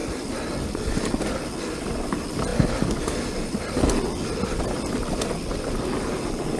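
Mountain bike rolling fast down a dirt singletrack: steady tyre and wind noise with the bike rattling over the bumps, and a few sharp knocks about two and a half, three and a half and five seconds in.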